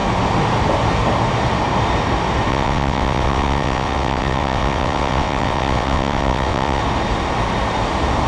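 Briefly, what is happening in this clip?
Steady, unbroken rumble and hum of a San Francisco cable car standing at a crossing, with the haul cable running in its slot under the street.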